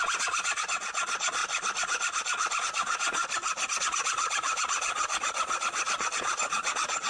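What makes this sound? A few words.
hacksaw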